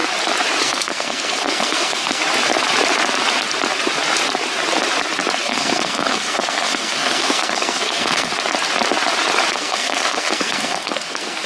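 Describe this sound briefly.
Rain falling steadily on forest leaves: an even hiss with a dense patter of individual drops.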